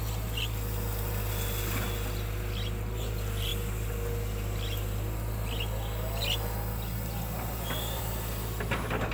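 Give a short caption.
Hitachi hydraulic excavator's diesel engine running steadily while it digs. Its pitch rises and falls as the hydraulics take load, with a few sharp knocks from the bucket and arm.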